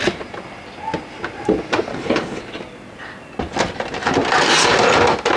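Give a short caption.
A cardboard figure box being opened by hand and its clear plastic blister tray slid out: scattered clicks and taps of card and plastic.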